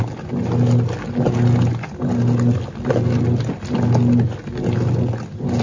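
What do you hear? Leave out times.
Wanke Sally 5 kg semi-automatic washing machine agitating a load in soapy water on its heavy wash setting.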